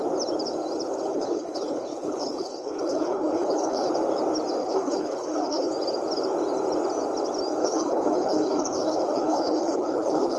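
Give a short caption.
Steady rumbling roar of the Cumbre Vieja volcano's lava fountain, heard through a TV speaker.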